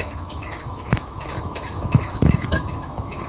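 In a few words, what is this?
spoon stirring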